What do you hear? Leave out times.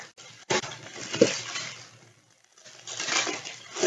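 Foil baseball card pack wrapper being torn open and crinkled by hand: faint, irregular crackling in several short bursts.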